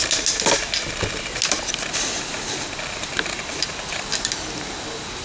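A few scattered, irregular light clicks and taps over a faint hiss, the sharpest about one and a half seconds in, then thinning out.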